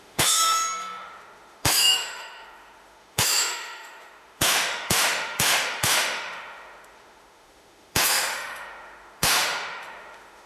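Ruger Charger .22 LR semi-automatic pistol firing about a dozen shots at an uneven pace, with a quick run of four shots in the middle. Several shots are followed by a brief metallic ring.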